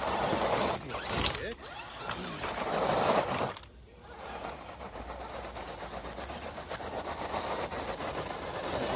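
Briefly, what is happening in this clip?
Radio-controlled scale rock crawler's electric motor and geared drivetrain running in surges as it climbs a steep granite slab, its lugged tyres scrubbing on the rock. There are two short breaks.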